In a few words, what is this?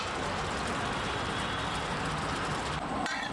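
tawa cooking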